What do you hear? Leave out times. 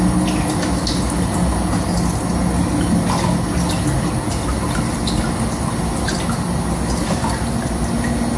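Kitchen tap running in a thin stream onto hands and a basin of eggs in the sink, with splashing and scattered light clicks as the eggs are handled and scrubbed.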